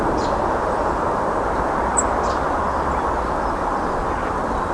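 Steady outdoor background noise with a few faint, short, high bird chirps, about three in all, spread across the few seconds.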